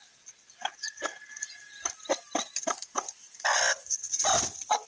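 Chickens feeding, with many short soft clucks and clicks. About three and a half and four and a half seconds in there are two louder rushes of wing-flapping as a hen flutters her wings.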